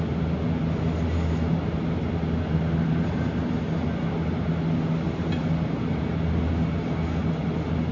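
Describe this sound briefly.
Steady low machine hum in a large warehouse, with a few faint clicks.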